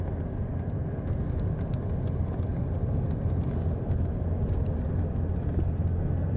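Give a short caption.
Rolls-Royce Phantom VI V8 limousine driving, heard from inside the cabin.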